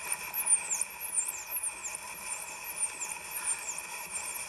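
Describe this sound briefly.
Dolphins whistling: many short, high, falling squeals, one after another, over a steady hum, heard as playback through a screen's speaker.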